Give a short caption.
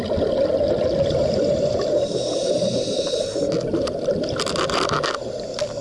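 Scuba diver breathing through a regulator underwater.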